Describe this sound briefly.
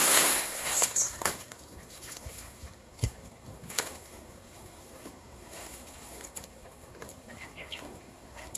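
Rustling of leaves and branches over dry leaf litter, with footsteps, as someone moves through woodland undergrowth.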